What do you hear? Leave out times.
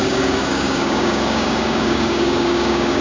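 Engine of a TimberKing 2220 portable band sawmill running steadily under work. Its tone changes abruptly several times.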